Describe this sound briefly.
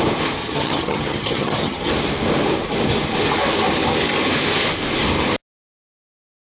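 Rustling and handling of a wheel cover as it is pulled and stretched over a car wheel, with a few light knocks.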